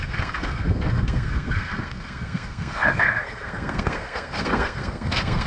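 Wind buffeting a helmet-mounted camera's microphone as a mountain bike descends a rocky trail at speed, with the rattle and knocks of the tyres and bike over rocks and roots.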